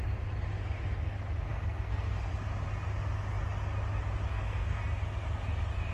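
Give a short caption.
Big-rig diesel engines running with a steady low rumble.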